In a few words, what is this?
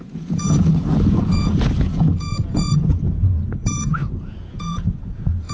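drone beeper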